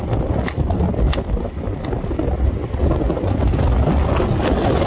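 Hammer striking a stone nodule held in the hand to split it, three or four sharp clicks about two-thirds of a second apart in the first two seconds, the last one faint. Strong wind rumbles on the microphone underneath.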